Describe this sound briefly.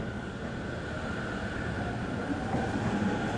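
JR E231-series electric commuter train pulling into a platform and slowing: the motor whine falls in pitch as it brakes, and the wheels clack over rail joints in a regular run of knocks.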